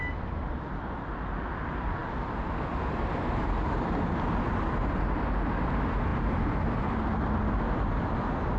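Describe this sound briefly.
Steady rush of wind buffeting a bicycle-mounted action camera's microphone, with the low rumble of bicycle tyres rolling along a path while riding.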